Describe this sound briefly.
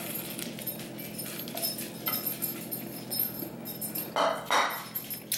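Eating a lettuce-wrap taco: crisp lettuce crackling and crunching as it is bitten and chewed, with scattered light clicks and clinks of a plastic bowl.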